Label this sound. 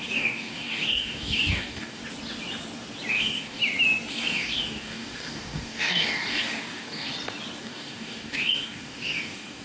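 bird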